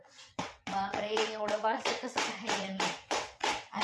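A woman talking, with several sharp taps among her words.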